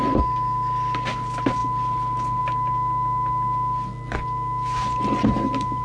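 A steady, high-pitched test tone from the CB radio's speaker, the signal generator's modulation being received, over a low mains hum. The tone drops out for a moment about four seconds in. Several sharp clicks and knocks come from the radio and its leads being handled.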